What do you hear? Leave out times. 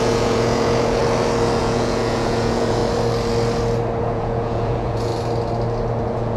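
Ex-Tokyu 5000 series electric railcar standing with its underfloor machinery running: a steady mechanical hum with a held high tone.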